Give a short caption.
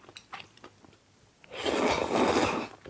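Close-miked chewing and crisp crunching of food, including a slice of pickled yellow radish (danmuji), as a stream of sharp crunch clicks.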